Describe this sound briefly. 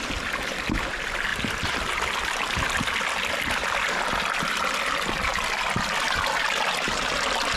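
Running water of a stream, growing steadily louder.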